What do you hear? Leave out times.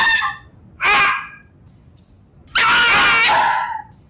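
A fox calling in loud, high-pitched cries.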